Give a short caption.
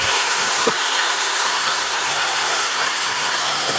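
Angle grinder running against the steel of an old axe head, grinding off rust and throwing sparks. A steady high whine whose pitch sags and recovers as the disc is pressed into the metal and eased off, with a few brief breaks.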